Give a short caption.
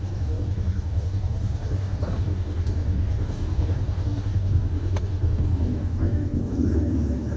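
Polaris RZR side-by-side's engine running and revving over rough ground, its pitch rising and falling with the throttle.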